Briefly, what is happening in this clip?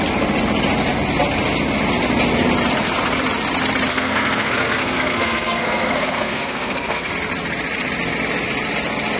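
Large electric-motor-driven industrial wood chipper running steadily and chipping tree branches: a loud continuous mechanical noise with a low hum underneath.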